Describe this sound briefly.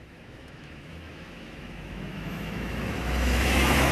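Road vehicles passing by one after another, three passes that each swell and fade, the first the loudest, over steady background traffic.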